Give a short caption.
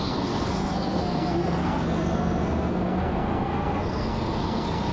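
Electric racing kart's motor whining, its pitch rising and falling as the kart speeds up and slows, with tyres squealing briefly several times through the corners.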